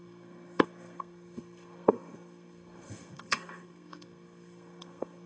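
Handling noise from a paintball gun and a flashlight: a few scattered sharp clicks and taps, the loudest about a second, two and three and a half seconds in. A steady low hum runs under them.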